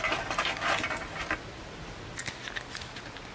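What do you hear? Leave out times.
Hard rye crisp bread crackling and snapping as it is handled and broken.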